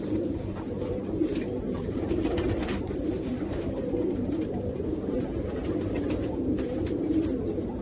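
Domestic pigeon cooing: a continuous, low, rolling coo that goes on without a break.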